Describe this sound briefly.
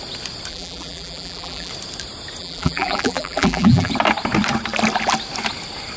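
Shallow pond water splashing and sloshing in irregular bursts as a person wades and works a bamboo-poled fishing net through it. A steady high insect drone runs behind it.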